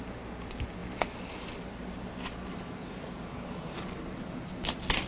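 Utility knife slitting the packing tape along a cardboard box's seam: faint scattered scrapes and ticks, the sharpest half a second in and near the end.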